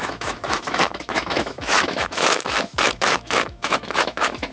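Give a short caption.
Gloved hands rubbing and smoothing foil FSK tape onto foil-faced duct insulation.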